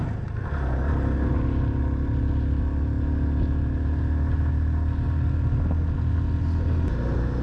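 Motorcycle engine running steadily at an even pitch.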